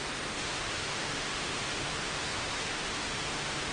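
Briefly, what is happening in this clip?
Loud, steady static hiss with no engine or propeller tone in it, even and unchanging throughout.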